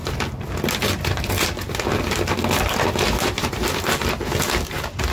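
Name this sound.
envelope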